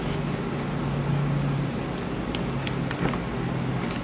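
A plastic-covered diamond painting canvas being handled by hand, giving a few faint crinkles and ticks in the second half, over a steady low background hum.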